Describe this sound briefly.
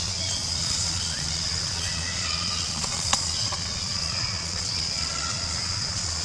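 Outdoor ambience of a steady, high-pitched insect drone over a low rumble.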